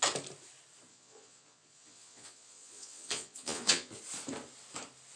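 Handling noise: a cluster of short knocks and rustling clatters at the start, then quiet, then another run of knocks about three to four and a half seconds in.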